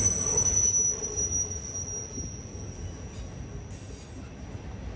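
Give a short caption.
Empty racked flatcars of a rail train rolling past on a curve. The wheels keep up a steady rumble on the track, and high, steady wheel-flange squeals come and go.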